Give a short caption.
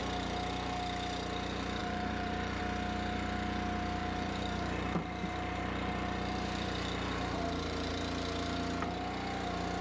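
Single-cylinder Honda GX engine of an Eastonmade ULTRA log splitter running at a steady speed just after a cold start, with a few light knocks over it.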